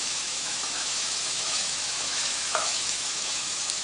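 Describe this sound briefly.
Garlic, ginger and onion paste sizzling in hot oil in a non-stick wok, being fried until brown. It is stirred with a wooden spatula, which scrapes and taps against the pan now and then.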